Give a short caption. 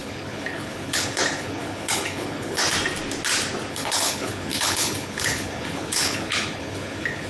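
Kitchen scissors snipping the fins off a whole raw red fish.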